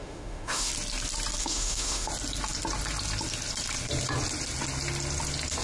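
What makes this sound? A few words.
frying garlic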